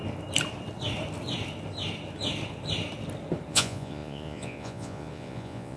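Five short, faint falling chirps about half a second apart, like a bird calling, with a sharp click before them and another just after them.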